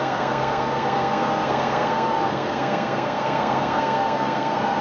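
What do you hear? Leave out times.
New Holland 1915 forage harvester's engine running steadily inside a shop, with a constant whine over the engine note.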